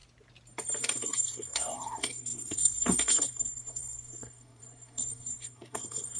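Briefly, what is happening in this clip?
A small dog playing with a hard plastic ball full of holes on a wooden floor: scattered clicks and knocks as the ball is pushed and hits the boards.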